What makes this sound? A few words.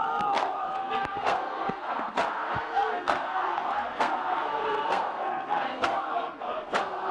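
chest-beating crowd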